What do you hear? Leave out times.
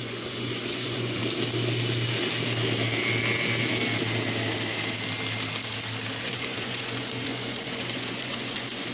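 N scale model passenger train running past on the layout's track.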